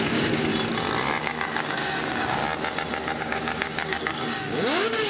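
Several motorcycle engines running at low speed in a tight group, one of them revving up and dropping back about five seconds in.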